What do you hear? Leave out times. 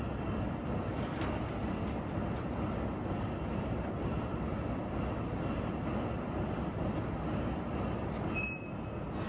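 Steel coil slitting line running: rotary slitter knives cut a sheet-steel coil into narrow strips that feed onto a recoiler, making a steady, loud mechanical noise.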